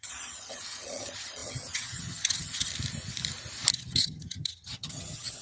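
Aerosol spray paint can spraying with a steady hiss, starting about a third of half a second in, breaking off briefly twice around three and a half to four and a half seconds in, then resuming.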